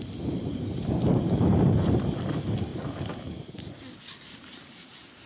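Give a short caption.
Freshly lit twig kindling in a steel box grill, ticking and crackling faintly.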